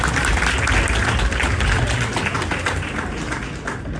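Applause from a room of people, dense clapping that thins out and fades away toward the end.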